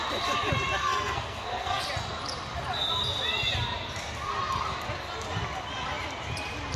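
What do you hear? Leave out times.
Volleyball being played in a large, echoing gym: many overlapping voices of players and spectators talking and calling, with frequent ball hits and bounces and a few brief, high sneaker squeaks on the court.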